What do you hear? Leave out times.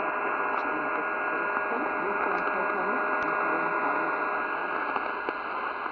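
Tecsun PL-450 portable radio tuned to about 209 kHz on longwave, playing a weak, noisy AM signal through its speaker: steady hiss with several faint steady whistle tones running through it.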